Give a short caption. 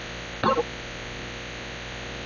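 Computer mouse clicking a few times.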